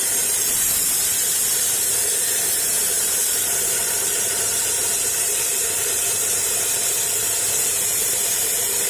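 Handheld electric disc cutter sawing into a concrete slab: a loud, steady grinding hiss with the motor's steady whine underneath.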